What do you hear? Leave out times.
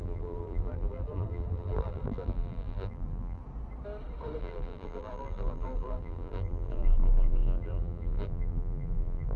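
Low engine and road rumble heard from inside a car's cabin as it moves slowly in city traffic, with voices talking at times over it.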